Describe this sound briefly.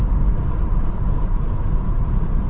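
Car interior noise of tyres and engine while driving.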